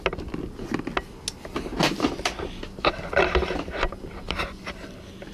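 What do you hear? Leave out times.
Clicks, knocks and rattles of a Windsor Sensor upright vacuum's plastic body being handled and moved.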